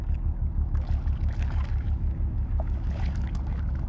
Sahurs, France - Boat
A boat is passing by on the Seine river and an hopper dredger is cleaning constantly the river bed.
18 September, 18:00